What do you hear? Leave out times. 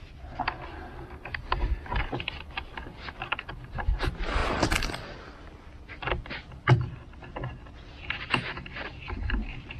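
Hands working a clear plastic motorcycle windscreen and its black plastic mounting brackets: scattered clicks, taps and scrapes of plastic on plastic.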